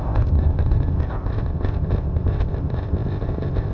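Dashcam in a moving car picking up steady low road and vibration rumble at highway speed. There is a brief whoosh at the start as an oncoming flatbed truck passes.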